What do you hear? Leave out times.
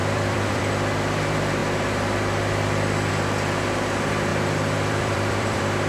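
Circular sawmill running, its power unit droning steadily throughout.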